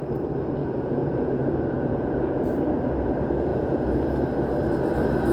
Soundscapes > Urban
voice 10 18-11-2025 tram
Tram, Rattikka, TramInTampere